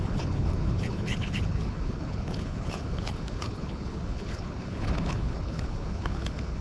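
Knife blade scraping scales off a freshly caught fish against a rock: irregular short scratchy clicks over a steady low rumble.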